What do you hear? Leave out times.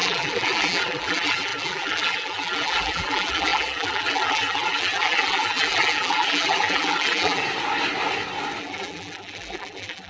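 Flowerpot fireworks (pookkutti) on a homemade propeller wheel burning with a steady hissing rush as they spray sparks.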